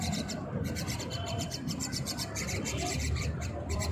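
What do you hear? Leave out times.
Common myna chicks begging as they are fed.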